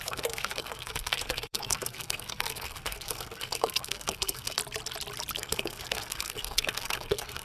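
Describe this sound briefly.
Small water fountain trickling and splashing steadily into its basin, with two instant dropouts.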